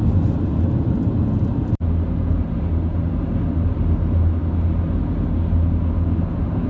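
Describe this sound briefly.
Steady low rumble of a car driving, tyre and engine noise heard from inside the cabin.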